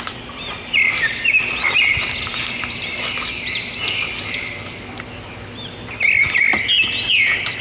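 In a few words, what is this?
bird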